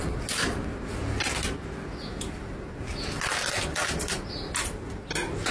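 Handling noise as a hand works at barbed wire around a trapped cat: scattered short rustles, scrapes and clicks, thickest about three to three and a half seconds in.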